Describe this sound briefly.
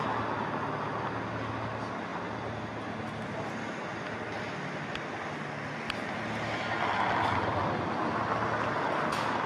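Road traffic running steadily, swelling and easing as vehicles pass.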